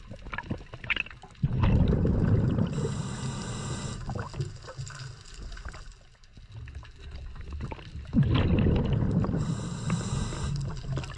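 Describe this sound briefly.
A scuba diver breathing through a regulator underwater.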